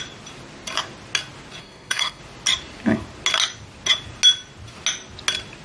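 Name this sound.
spoon and bowl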